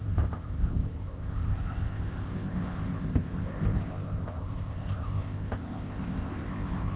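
Engine of a tracked kei truck running hard under load, heard from inside the cab. The snow tracks are using up most of the engine's power.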